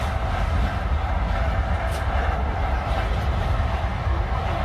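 Passenger train running along the track, heard from inside the carriage: a steady low rumble of the wheels on the rails, with a few faint clicks.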